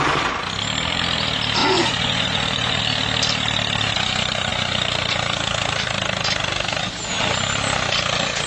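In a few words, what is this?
tractor engine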